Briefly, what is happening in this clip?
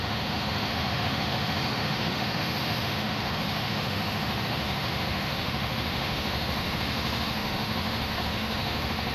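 Large sawmill band saw running steadily while ripping a thick log slab fed by hand: a constant motor hum under the steady noise of the blade cutting through the wood.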